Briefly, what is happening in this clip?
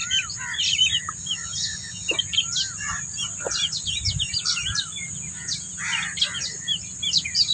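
Outdoor bird chorus: many birds chirping and calling.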